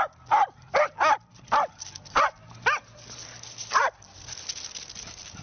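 A small dog barking in play: about eight sharp, high barks, roughly two a second, which stop about three and a half seconds in.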